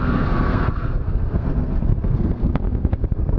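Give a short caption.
Car engine accelerating and easing off through an autocross cone course, with tires squealing in several stretches through the turns. Heavy wind rush on the outside-mounted camera microphone.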